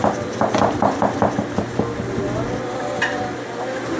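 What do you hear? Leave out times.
Paprika shaker jar shaken over a bowl.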